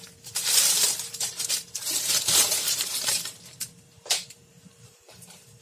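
Clear plastic poly bag crinkling and rustling as a pair of pants is pulled out of it, loudest in the first half. A sharp click comes about halfway through, and then only quieter rustling of cloth and plastic.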